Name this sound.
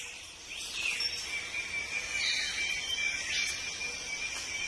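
birds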